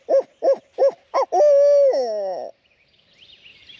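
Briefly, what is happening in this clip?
Owl hooting close by in the manner of a barred owl.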